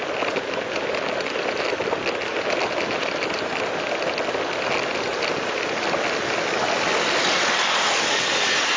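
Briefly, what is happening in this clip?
Wind rushing over the microphone and tyre noise from a mountain bike descending fast on asphalt.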